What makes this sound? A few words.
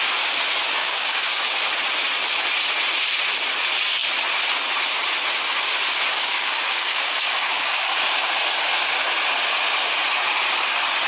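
stream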